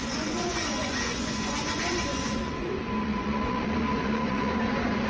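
Indian Railways goods train of petrol tank wagons rolling past, a loud steady noise of wheels on rail.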